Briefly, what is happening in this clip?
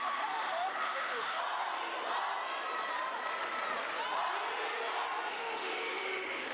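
A crowd of spectators shouting and cheering, many overlapping voices calling out at once with no pause.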